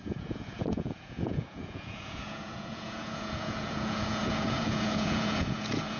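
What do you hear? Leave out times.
John Deere 8600i self-propelled forage harvester running at work.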